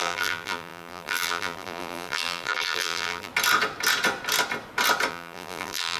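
A 9/16 ratchet with a deep-well socket clicking in short bursts, about one a second, as the handle is swung back between pulls while tightening the bolts that clamp the sidecar's aluminium mounting bracket.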